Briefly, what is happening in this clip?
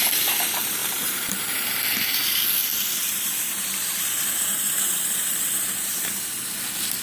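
N scale model train running on its track, heard faintly from a camera riding on it.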